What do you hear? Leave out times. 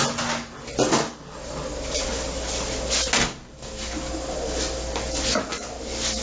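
Irregular knocks, clicks and rustling as items are picked up and set down on a stainless steel worktop, over a faint steady hum.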